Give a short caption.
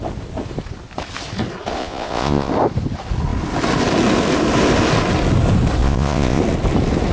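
Wind rushing over a GoPro's microphone during a fast snowboard descent, mixed with the Burton Custom Camber snowboard scraping and carving over packed snow.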